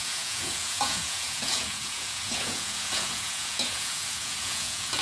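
Sliced bitter melon stir-frying in a hot wok: a steady sizzle, with a metal ladle scraping and knocking against the pan several times as the vegetables are tossed.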